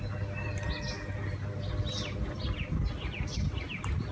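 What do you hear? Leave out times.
Birds chirping, many short high chirps, some sliding down in pitch, over a steady low hum.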